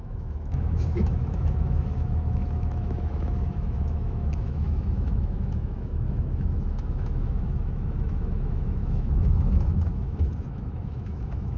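Car driving along a road, heard from inside the cabin: a steady low rumble of engine and tyre noise that gets louder about half a second in.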